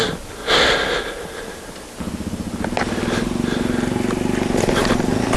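A motorcycle engine comes in about two seconds in, running at a steady low speed and slowly getting louder.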